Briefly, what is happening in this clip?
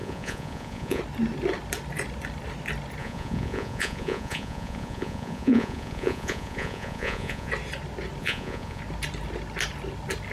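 Close-up eating sounds: chewing and lip smacks with many short, sharp clicks and taps as rice and fried jengkol are eaten by hand, over a faint steady hum.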